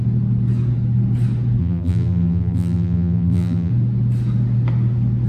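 A steady low machine hum, with faint short hisses of hard breathing about every two-thirds of a second from a man exercising between push-ups and punches.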